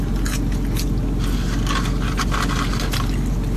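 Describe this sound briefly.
Someone chewing McDonald's French fries and handling the paper fry carton: scattered small crunches, scrapes and paper rustles over a steady low hum.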